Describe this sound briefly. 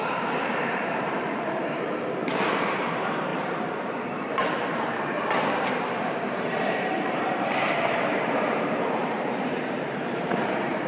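Badminton rally: about half a dozen sharp hits, racket strokes on the shuttlecock, scattered through a steady murmur of voices in a reverberant gym hall.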